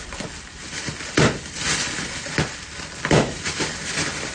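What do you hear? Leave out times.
Crumpled newspaper crinkling, with scattered sharp crackles and softer rustling between them.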